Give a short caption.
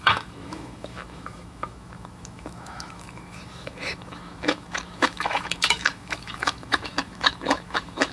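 Close-miked wet chewing and mouth smacks of someone eating soft seafood and rice, in irregular clicks with short pauses between bites.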